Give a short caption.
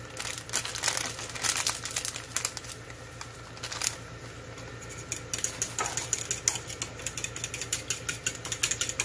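A metal spoon stirring liquid seasoning in a bowl.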